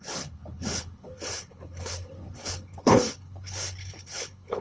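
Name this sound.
winnowing tray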